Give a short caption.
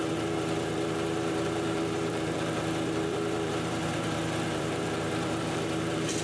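DK2 Power OPC506 wood chipper's Kohler engine running at a steady speed while a 3/4-inch dead cedar branch is fed in and chipped.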